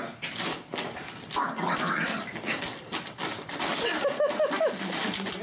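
A small dog scrabbling on a plastic bag of dry dog food while guarding it: the bag crackles and rustles with many sharp clicks. About three and a half seconds in comes a quick run of five short, high dog whines.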